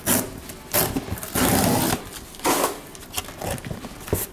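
Packing tape being pulled off a cardboard box in several rasping pulls, the longest about two seconds in, with cardboard rubbing and scraping under the hands.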